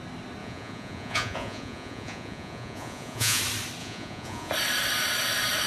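Automatic tool change on a Johnford VMC1300HD Cat 50 vertical machining center, over the machine's steady hum. A sharp clack comes about a second in, then a loud short rush of air about three seconds in, then about a second of steady loud hiss as the spindle releases and the changer arm works.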